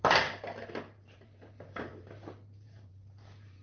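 Hard plastic RO membrane housings handled on a table: one loud clunk just after the start, then a few lighter knocks and rattles over the next two seconds.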